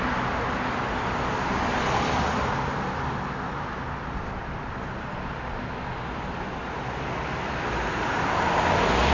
W Colorado Ave, Colorado Springs, CO, USA - Michael Garman Museum - former Pikes Peak Bank of Commerce
Zoom H4n Pro, dead cat used.